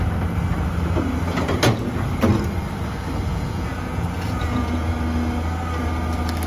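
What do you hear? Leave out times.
1987 Komatsu PC200-3 hydraulic excavator at work. Its diesel engine runs steadily under load while the bucket digs and rips at soil and a tree stump, giving irregular sharp cracks, knocks and scraping.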